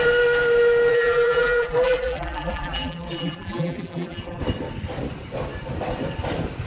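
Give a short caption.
Steam locomotive working.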